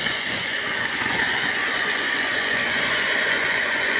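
Gas cutting torch hissing steadily as its flame cuts through a steel railway rail.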